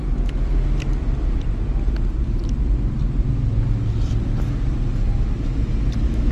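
Steady low rumble, with scattered short sharp clicks and crunches of eating from a bowl of vegetables.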